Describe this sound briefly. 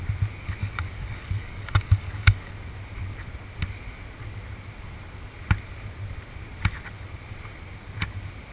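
Road noise of a car driving at speed: a steady low rumble from the tyres and road.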